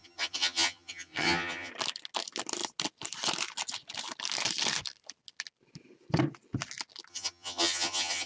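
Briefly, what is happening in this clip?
Trading card pack wrappers being torn open and crinkled by gloved hands, with cards and packs shuffled on a table.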